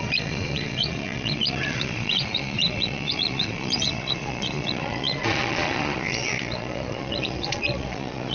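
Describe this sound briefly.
Baby chicks peeping: many short, high chirps, coming in quick runs.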